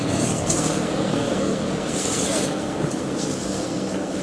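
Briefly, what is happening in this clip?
Indistinct voices over the steady low hum of a running motor vehicle.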